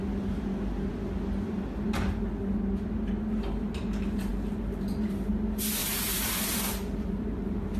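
Gravity-feed paint spray gun hissing as it sprays pink car paint onto a Volkswagen Beetle: two brief puffs, then one loud burst of about a second near the end. A steady low hum runs underneath.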